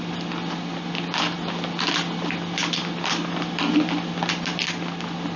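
Plastic bag of tile grout powder crinkling in small irregular clicks as the powder is shaken out of it into a bucket, over a steady low hum.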